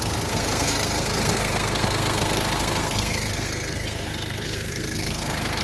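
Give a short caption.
A Mitsubishi Pajero's engine idling steadily.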